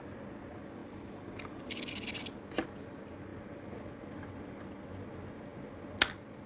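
Crisp fried potato-and-tapioca crackers crackling and snapping as a hand picks them up and squeezes them. There are two short crunchy crackles and two sharp cracks, the louder crack about six seconds in, over a steady low hiss.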